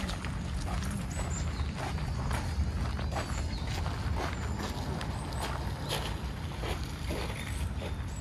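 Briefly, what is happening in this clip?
Footsteps walking on a gravel-and-dirt park path, many small irregular steps, with the voices of passers-by and a low rumble underneath.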